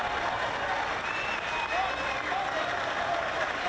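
A chamber full of legislators applauding steadily, with voices calling out over the clapping.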